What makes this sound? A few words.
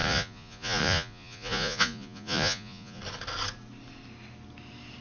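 file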